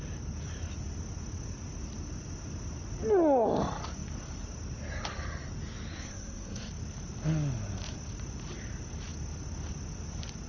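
A man's loud groan falling in pitch about three seconds in, then a shorter, quieter one near eight seconds, as he gets up from push-ups. Crickets keep up a steady high-pitched trill underneath.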